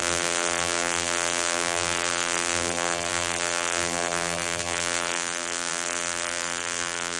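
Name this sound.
car engine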